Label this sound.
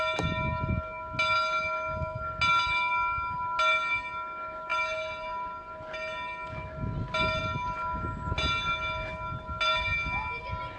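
bell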